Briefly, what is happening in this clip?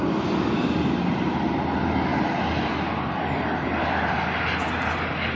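Model Concorde flying past overhead.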